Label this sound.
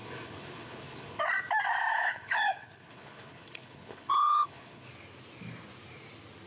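rooster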